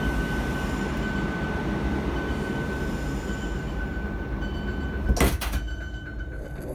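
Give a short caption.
TGV EuroDuplex exterior vestibule door closing.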